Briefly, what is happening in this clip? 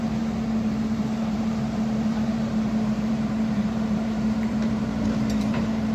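Volvo EC210 crawler excavator running under load: a steady engine and hydraulic drone that sags briefly a few times.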